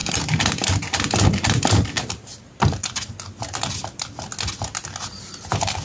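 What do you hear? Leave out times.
A grey kneaded eraser scrubbed rapidly back and forth over a pencil sketch on sketchbook paper, lightening the drawing.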